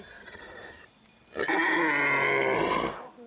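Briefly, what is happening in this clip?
Humped brown bull bellowing: a few calls.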